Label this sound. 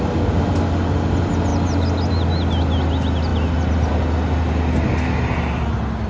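tipper truck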